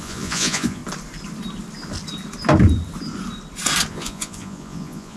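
Small clicks and rustles of hands working with thin wire at the base of a fridge, with one louder dull thump about two and a half seconds in.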